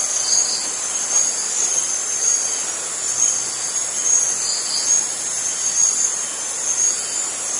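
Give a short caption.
Crickets and other insects trilling: a steady high-pitched trill.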